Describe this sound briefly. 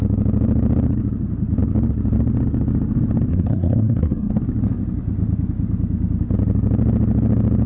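Triumph Scrambler 1200 XC's parallel-twin engine running at low speed under way.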